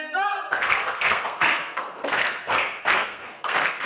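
A group clapping hands in unison, a steady beat of about three claps a second, starting just under a second in. Before it, the group's chanted line ends on a held note.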